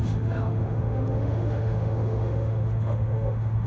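Steady low drone of road and engine noise inside a moving car's cabin, with voices rising and falling over it.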